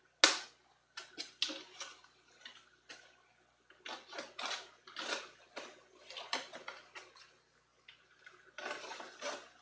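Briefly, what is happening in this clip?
Hand deburring tool scraping burrs off the trimmed edge of a thermoformed plastic guitar body, in short, irregular strokes.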